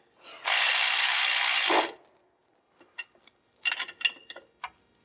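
Cordless ratchet running for about a second and a half as it snugs down a clutch-weight bolt in a Polaris RZR's primary clutch. It stops abruptly, and a few light metal clicks follow.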